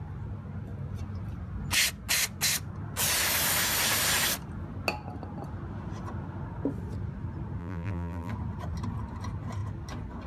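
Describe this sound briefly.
Aerosol carburetor cleaner sprayed through a straw onto a lawnmower carburetor's linkage.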